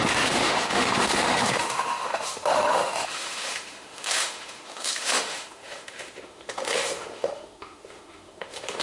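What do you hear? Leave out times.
Crisp lettuce leaves being torn and crumpled by hand over a plastic salad spinner, an irregular run of crunching, crinkling rips.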